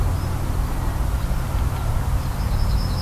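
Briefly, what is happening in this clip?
Outdoor ambience.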